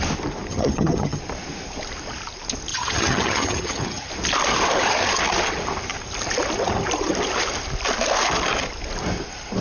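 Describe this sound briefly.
Kayak paddle strokes in calm river water: the blades dip, swish and splash unevenly, with water dripping back off the paddle.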